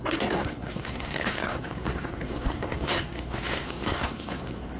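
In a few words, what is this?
plastic packaging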